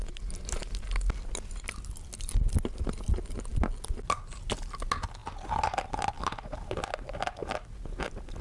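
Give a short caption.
Close-miked biting and chewing of chalk: dense crunching and crackling as pieces are bitten off a block and ground between the teeth.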